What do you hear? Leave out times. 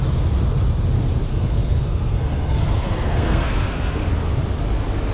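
Wind buffeting the microphone of a bicycle-mounted camera coasting fast downhill, a loud low rumble.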